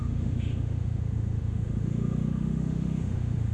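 Motorcycle engine running at road speed under wind and road noise, its hum growing louder a little past halfway.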